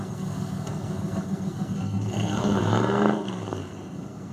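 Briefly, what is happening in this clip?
Chevy pickup's engine revving hard while the truck sits stuck in deep mud on a tow strap.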